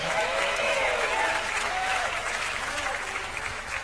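Congregation applauding, with a few faint voices calling out; it slowly dies down toward the end.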